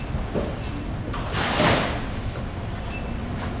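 A brief rustling swish about one and a half seconds in, with faint short high beeps near the start and again near the end.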